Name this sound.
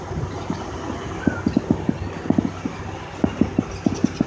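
knocks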